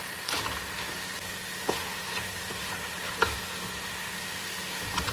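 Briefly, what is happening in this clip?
Beef pieces with chopped onion, green chilli and coriander sizzling in a metal pan as the last of the cooking water dries off, stirred with a slotted spatula.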